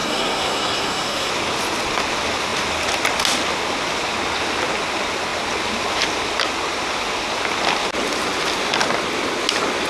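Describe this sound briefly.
Irregular sharp clicks and knocks of large flamboyant-tree seed pods being picked up off the ground and gathered into an armful, knocking against each other and against twigs, over a steady hiss.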